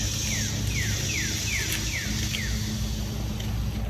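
A bird singing a series of about seven short whistled notes, each falling in pitch, evenly spaced over the first two and a half seconds, faint over a steady high hiss.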